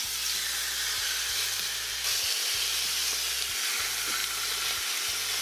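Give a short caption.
Marinated chicken pieces sizzling as they are laid into the hot stainless-steel insert of an Instant Pot Aura Pro multi-cooker on its sear setting.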